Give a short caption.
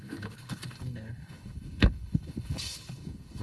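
Knocks and clunks of a bass boat's fiberglass rod locker lid being lifted and a fishing rod pulled out, with three sharp knocks.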